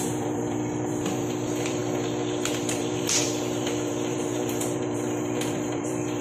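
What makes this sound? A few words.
bottle cap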